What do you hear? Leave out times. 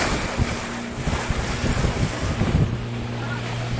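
Wind buffeting the phone's microphone over water rushing past a moving boat, with the boat's engine running steadily underneath.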